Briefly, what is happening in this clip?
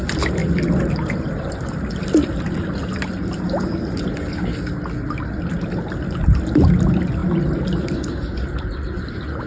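Water lapping and trickling quietly around a plastic kayak drifting on the current, with a few sharp knocks.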